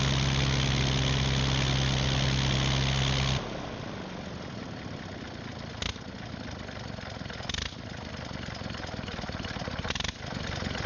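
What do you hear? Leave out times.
Seven-cylinder Gnome rotary aero engine running steadily and loud with its propeller turning.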